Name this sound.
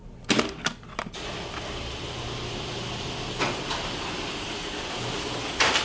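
door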